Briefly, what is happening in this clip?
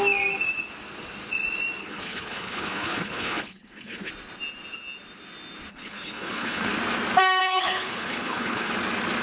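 X'Trapolis electric train at a station platform: the motor whine falls away.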